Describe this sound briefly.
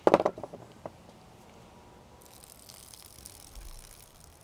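Swiss Army knife can opener levering through a tin can's lid, a few sharp clicks.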